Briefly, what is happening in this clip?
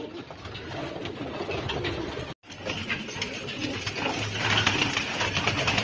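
Domestic pigeons cooing in a crowded loft.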